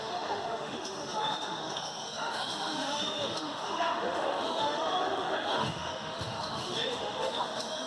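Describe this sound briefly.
Futsal match play in a large indoor gym: the ball being kicked and bouncing on the court in scattered knocks, over players' shouts and voices that echo around the hall.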